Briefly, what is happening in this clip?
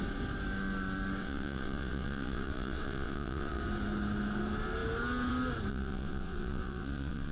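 Ski-Doo snowmobile engine running under way on the trail, heard close up from the rider's seat as a steady drone.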